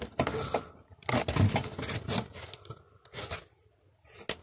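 Rubber dust cover being pulled off the back of a 1999–2005 Toyota Yaris headlamp, heard as several noisy bursts of rubber working against the plastic housing, with a sharp click near the end.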